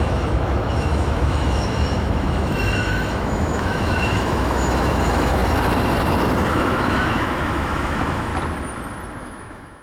Zeelaan/Dorpsplein, Lombardsijde, Belgien - Trams
"Kusttram" trams screeching in a curve. Zoom H4n.
Middelkerke, Belgium